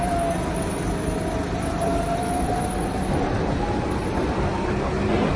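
Go-kart engine running at speed, its pitch dipping over the first second and a half, then climbing steadily as the kart accelerates, over a steady rushing noise.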